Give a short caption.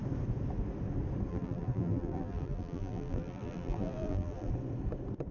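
Wind and road rumble on a camera riding on a moving bicycle, with frequent rattling clicks from the camera and bike over rough pavement and cars driving behind.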